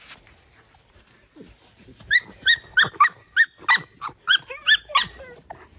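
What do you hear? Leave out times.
Dogs barking and yipping in short, high-pitched bursts while wrestling.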